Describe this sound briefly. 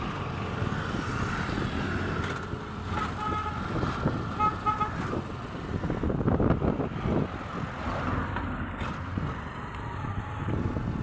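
Motorcycle engine of a tricycle running on the move, heard from the sidecar with road and wind noise.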